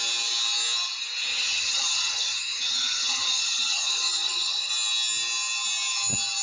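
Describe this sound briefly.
Angle grinder with a thin cutting disc slicing through steel pipe: a steady, loud, high-pitched grinding screech whose pitch wavers in places as the disc bites into the metal.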